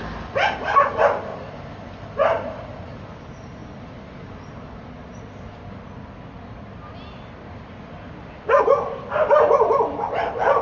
天空格子, Magong City - Dogs barking
In Hostel, Dogs barking
Zoom H2n MS+XY
Magong City, Penghu County, Taiwan, 22 October 2014